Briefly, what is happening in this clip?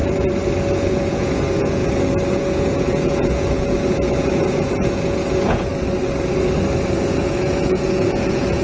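Bobcat 337 mini excavator's diesel engine running steadily while the boom works, heard from the operator's cab, with a steady whine over it and a few faint knocks.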